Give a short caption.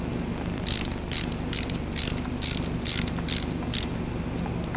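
Mechanical clicking from hand work at a Caterpillar 3508 diesel's fuel setting cover.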